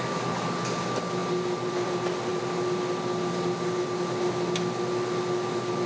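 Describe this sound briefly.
Stainless-steel front-loading washing machine running with its drum spinning at speed: a steady motor whine over a low, pulsing hum.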